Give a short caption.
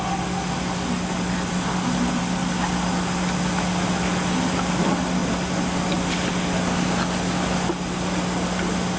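A loud, steady electrical hum with a constant hiss.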